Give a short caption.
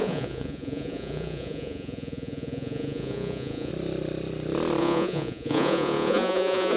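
Dirt bike engine revving up and down as the rider works the throttle on a rough trail, its note rising and falling.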